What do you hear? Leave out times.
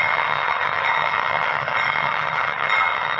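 HO-scale model train sound.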